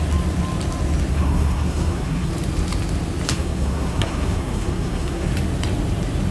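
Stir-fried instant noodles and pork sizzling in a wok on a gas stove, a steady crackle with scattered sharp pops.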